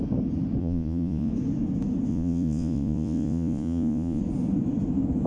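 Steady low rumble of a Moscow-2020 (81-775/776/777) metro train approaching through the tunnel before it comes into view, with a few faint clicks.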